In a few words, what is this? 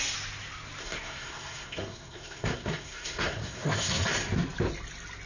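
water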